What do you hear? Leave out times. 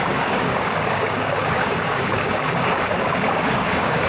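Water jets of a dancing fountain spraying and falling back into the basin: a steady rushing splash.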